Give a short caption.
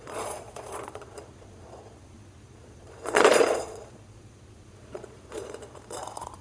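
Glossy slime being pulled from a plastic palette tray and squeezed and kneaded by hand: a run of small sticky clicks and pops.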